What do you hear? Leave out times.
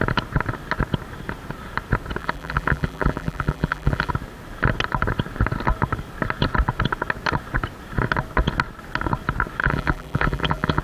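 Continuous irregular rattling and knocking, many quick clicks in close succession, from a camera mount jolting on a moving vehicle over a bumpy road.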